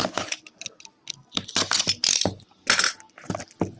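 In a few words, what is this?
plastic wrapper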